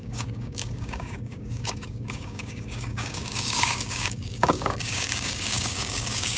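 A cardboard toy-car box being opened by hand, with scrapes and small clicks as the flap is pried and torn. From about three and a half seconds in, the car's thin plastic wrapper crinkles steadily as it is pulled out and unwrapped.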